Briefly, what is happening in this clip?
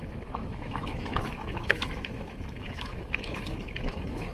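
Mountain bike riding down a rough trail.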